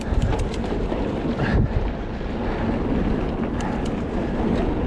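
Wind noise on the microphone while a mountain bike is ridden over rough ground, with scattered sharp clicks and knocks of the bike rattling. There is one louder knock a little under two seconds in.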